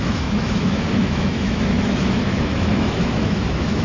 Rijeka, Croatia, Railway Station, Composition - Cargo train